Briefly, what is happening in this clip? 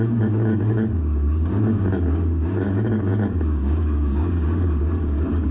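Banger race car's engine heard from inside its stripped cabin while racing, the engine note rising and falling repeatedly as the driver goes on and off the throttle.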